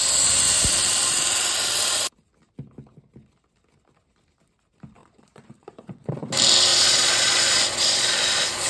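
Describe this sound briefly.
Bench belt sander running while a knife's leopard wood handle scales with brass corby bolts are shaped against the belt, the level shifting as the handle is pressed on and moved.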